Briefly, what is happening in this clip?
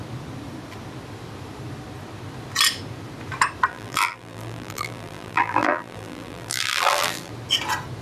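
Brass pipe fittings, pressure gauges and a wrench clicking and clinking against each other and the tabletop as the fittings are threaded together. Scattered sharp clicks and short rattles.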